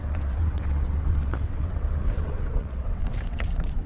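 Steady low rumble of wind and movement on a body-worn action camera's microphone, with scattered short clicks and scrapes of footsteps on a tiled floor strewn with debris.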